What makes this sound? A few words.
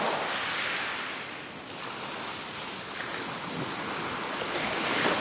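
waves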